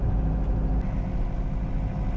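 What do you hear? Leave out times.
Hyundai mini excavator's diesel engine running steadily under light load.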